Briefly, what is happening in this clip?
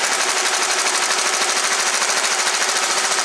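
Cordless impact wrench hammering steadily on a corroded exhaust manifold nut.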